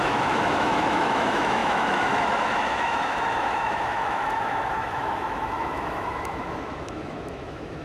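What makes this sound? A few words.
train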